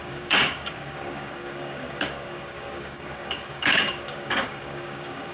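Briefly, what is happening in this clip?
Fork and spoon clinking and scraping against a plate while eating, in scattered sharp clinks.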